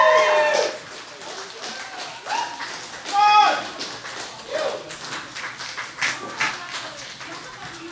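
Small audience whooping and cheering with scattered clapping. There is a long, loud whoop at the start and another about three seconds in, and the clapping dies away toward the end.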